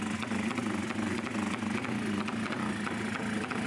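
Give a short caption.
Modified racing motorcycle engines revving loudly and continuously.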